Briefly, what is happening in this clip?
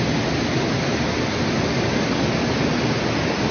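Steady rush of a waterfall and river water.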